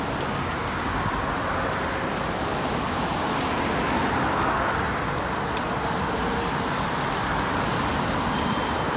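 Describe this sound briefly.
Steady rumbling hiss of riding a bicycle.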